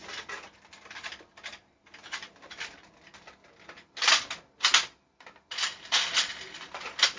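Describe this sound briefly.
Nerf blasters firing and foam darts striking: an irregular series of sharp clicks and snaps.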